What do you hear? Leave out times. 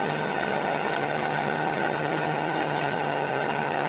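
Steady whine of a model hooklift truck's small electric hydraulic pump running as the hook arm tips the roll-off container up and back.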